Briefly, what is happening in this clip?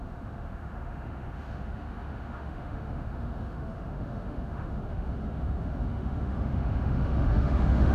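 A road vehicle approaching.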